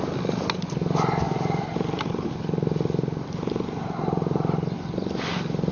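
Domestic cat purring steadily while being stroked on the back, the purr swelling and easing about every second and a half.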